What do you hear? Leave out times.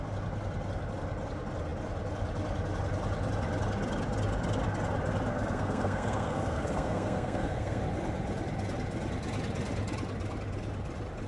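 Class 25 diesel locomotive's six-cylinder Sulzer engine running with a steady low drone as it draws slowly past.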